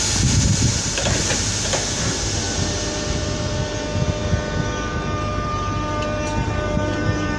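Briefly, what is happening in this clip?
Class 319 electric multiple unit at the platform.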